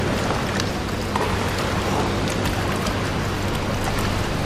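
Hushed indoor swimming-pool arena: an even background hiss over a steady low hum, with faint scattered ticks and small water splashes as swimmers wait in the water at the blocks.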